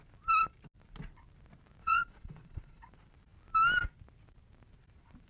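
Three short, high-pitched squeaks about a second and a half apart, as a hand-pulled wooden cart rolls along, with faint ticks between them.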